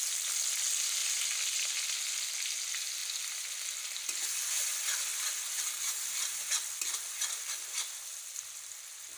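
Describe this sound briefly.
Boiled eggs frying in hot oil in a metal kadai, a steel spatula scraping and knocking against the pan as they are turned.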